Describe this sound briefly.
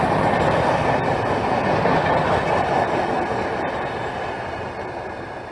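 Passenger coaches of an express train passing close by at speed: steady rumble of wheels on rail with a few sharp clacks.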